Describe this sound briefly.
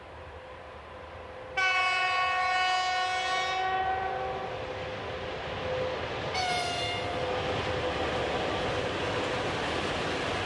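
A VL80S electric locomotive hauling a freight train approaches, growing louder.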